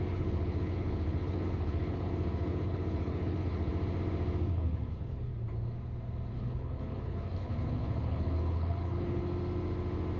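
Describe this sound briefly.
International N13 diesel engine running at raised speed, held there by an automated air management test.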